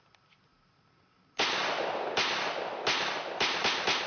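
A few faint clicks, then, about one and a half seconds in, a Sig Sauer 1911 Fastback Nightmare pistol fires seven shots, the first three spaced out and the rest in quicker succession, each with a ringing tail. The pistol feeds and cycles every round without a stoppage.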